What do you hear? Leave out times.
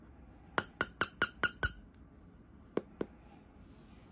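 Squeaky rubber toy squeezed over and over.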